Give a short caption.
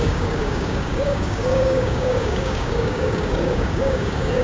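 A bird giving low, wavering calls, repeated almost without a break, over a steady low rumble.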